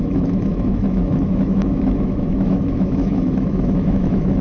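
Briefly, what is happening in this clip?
Steady, loud rumble of riding a bicycle through city streets, heard on the bike-mounted camera's microphone, with passing traffic.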